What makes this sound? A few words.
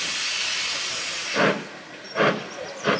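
steam locomotive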